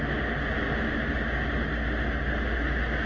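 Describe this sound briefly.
Steady loud hiss with a low hum underneath, unchanging throughout: the noise floor of a very quiet recording boosted far up, with no distinct clicks or voices standing out.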